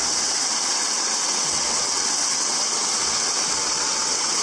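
Waterfall on a rocky mountain river, rushing steadily.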